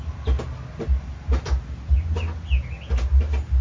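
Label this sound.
chicken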